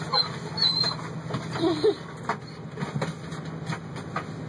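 Short, high whimpering calls from an animal, several falling in pitch, with a few sharp clicks, over a steady low hum.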